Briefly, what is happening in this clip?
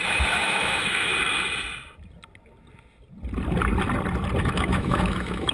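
Scuba diver breathing through a regulator underwater.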